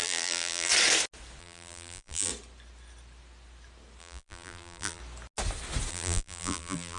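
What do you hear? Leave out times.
A brief rustle of window blinds being opened and a single knock.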